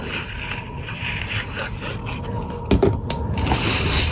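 Cardstock being handled: faint rustling, a couple of light taps about three seconds in, then a short sliding scrape of card on card and a sharp tap near the end.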